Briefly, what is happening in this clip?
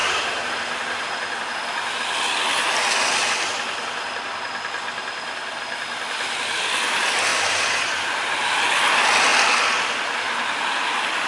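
Cars passing one after another on a wet street after rain, their tyres swishing on the wet road.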